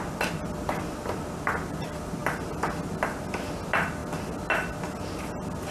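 A spatula stirring a dry flour and cocoa mix in a glass bowl, knocking against the glass in a steady run of light clinks, about two to three a second, each ringing briefly.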